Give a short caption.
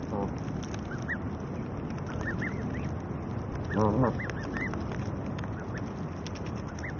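Canada goose goslings peeping in a steady stream of short, high calls while their parents feed beside them. An adult Canada goose gives several low honking calls among the peeps.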